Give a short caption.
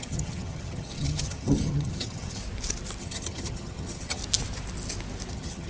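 Scissors snipping through folded paper, with paper crinkling as it is turned in the hands.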